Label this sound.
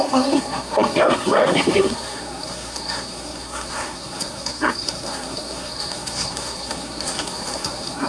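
ape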